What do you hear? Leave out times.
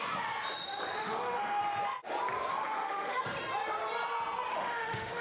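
Live basketball game sound in a large gym.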